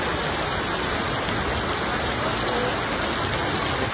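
Steady rushing noise of heavy rain and muddy floodwater running fast down a city street.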